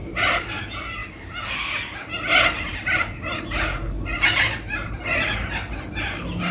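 A hen that has just laid an egg making faint, soft, repeated clucking sounds at irregular intervals.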